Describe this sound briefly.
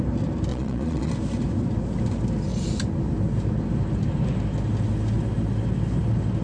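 Interior cab noise of a VW T4 van driving.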